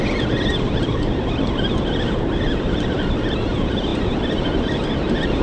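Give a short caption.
Steady rush of a heavy, fast river current below a dam with all its spill gates open, water pouring over the wall and churning, mixed with wind buffeting the microphone.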